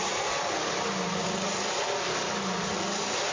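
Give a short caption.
Mercedes-Benz W196 Grand Prix car's 2.5-litre straight-eight engine running during warm-up, held at a steady fast idle.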